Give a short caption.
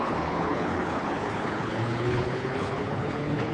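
Street tram running and picking up speed, its electric motor giving a slowly rising whine over a rumble of running noise.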